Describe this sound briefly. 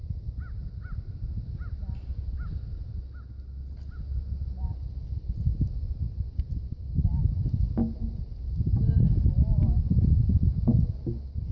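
Wind buffeting the microphone in uneven gusts.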